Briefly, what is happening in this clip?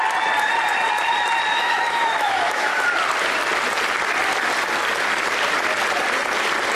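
Large audience applauding steadily and at length, a dense even clatter of many hands clapping.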